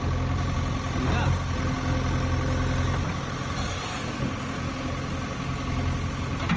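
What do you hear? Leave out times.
Diesel farm tractor engines running steadily, heard across several cuts.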